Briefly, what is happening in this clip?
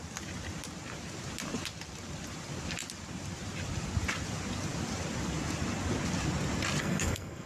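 Dry Ruellia seed pods bursting open in water.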